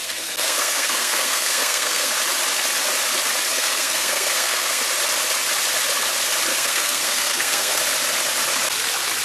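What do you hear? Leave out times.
Small waterfall, a thin curtain of water falling over a rock ledge and splashing into a shallow pool: a steady rush and patter of falling water.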